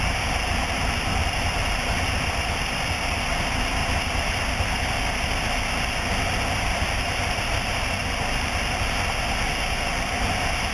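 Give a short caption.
Single-engine light aircraft's engine and propeller running steadily on final approach, mixed with rushing airflow over a camera mounted under the wing. A constant, unchanging noise.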